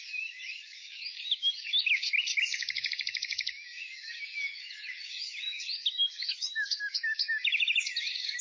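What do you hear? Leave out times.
Several songbirds singing together: a continuous chorus of chirps and twitters.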